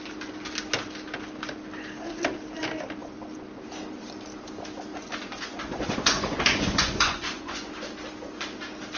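Guinea pig pups scrabbling and rustling through dry hay bedding, with soft short calls now and then. The rustling grows louder and fuller for about a second and a half, starting about five and a half seconds in.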